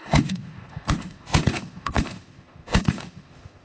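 A volley of shotgun shots, about seven blasts in quick succession with two fired almost together, as several hunters open up on a flock of incoming ducks. Geese honk in the background.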